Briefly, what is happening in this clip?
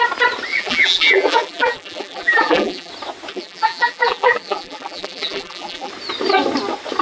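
A flock of desi chickens, hens and a rooster, clucking.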